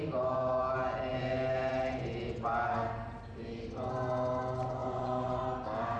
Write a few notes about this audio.
Grand Palace, Hor Phra Monthian Dharma, prayers, (zoom h2, binaural